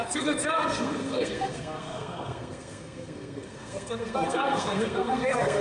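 Indistinct voices of people talking in a large hall, in two spells with a quieter lull in the middle.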